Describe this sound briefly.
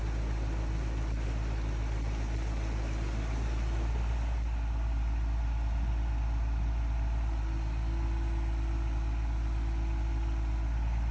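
Aquatic weed harvester's engine running steadily.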